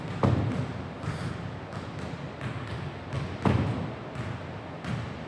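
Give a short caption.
Medicine balls and basketballs thudding and bouncing again and again as they are tossed up, caught and dropped onto a wooden gym floor.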